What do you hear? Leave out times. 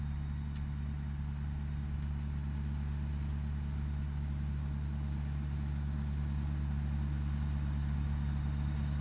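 Fendt 820 Vario tractor's six-cylinder diesel engine running steadily, pulling a potato harvester through the field.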